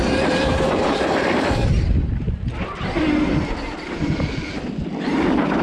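Traxxas X-Maxx 8S electric RC monster truck driving through snow, its brushless motor and drivetrain whining up and down with the throttle. It is loudest in the first two seconds, drops off, and builds again near the end.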